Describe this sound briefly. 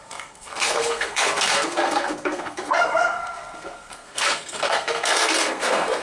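Empty plastic bottles clattering and rattling on a concrete floor as a dog pushes through them, in repeated bursts of clicks and knocks with short pauses between.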